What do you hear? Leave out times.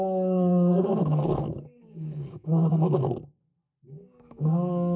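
Lion roaring.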